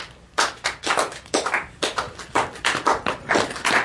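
Hand clapping by a small group, one person at a time: single claps about half a second apart at first, coming faster and overlapping near the end as more people join in.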